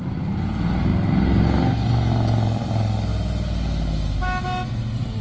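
A 1972 Chevrolet Nova's 383 V8 driving past, its exhaust note swelling to a peak about a second in and then easing off as the car moves away. A short car-horn toot sounds about four seconds in.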